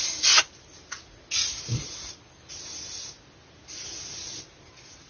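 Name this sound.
spray can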